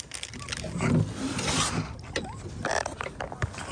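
Fishing reel being cranked to wind in line on a hooked fish, its gears and clicker ratcheting, with sharp knocks and a heavier thump about a second in.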